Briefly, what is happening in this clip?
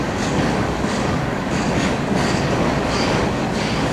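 Empty coal train's open hopper cars rolling slowly past: a steady rumble with repeated wheel clacks.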